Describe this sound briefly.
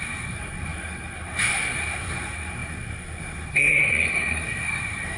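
Ice hockey rink sound: skate blades scraping and cutting the ice.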